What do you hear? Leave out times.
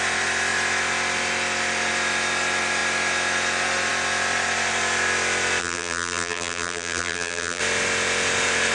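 A steady mechanical drone, a motor or engine running at constant speed with several unchanging hum tones over a noisy hiss.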